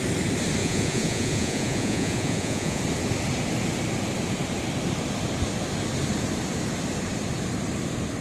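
Ocean surf washing steadily onto the beach, with wind blowing.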